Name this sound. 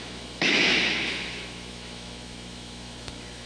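breakfall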